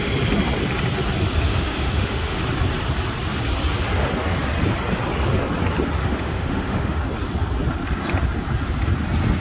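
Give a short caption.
Road traffic heard from a moving e-bike, a steady rumble of passing vehicles, with wind buffeting the microphone.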